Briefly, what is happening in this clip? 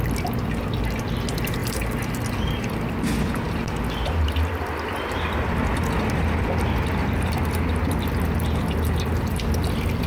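Drinking fountain's water jet running and splashing into a stainless-steel basin, a steady trickling and dripping.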